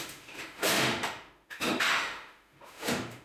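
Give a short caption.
Repeated banging and knocking from demolition of a wooden ceiling, as its boards and battens are struck and pulled down, each blow ringing on briefly in the stripped room.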